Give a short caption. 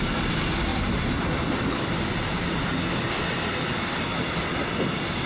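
Intermodal freight train of container and tank-container flat wagons rolling steadily past: a continuous rumble of steel wheels on rail, broken by frequent irregular clicks and clacks from the passing wheelsets.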